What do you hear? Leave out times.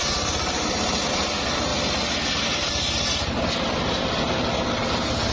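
Homemade table circular saw running steadily and ripping mahogany boards lengthwise. The cutting noise swells and falls back several times as each board is fed through the blade.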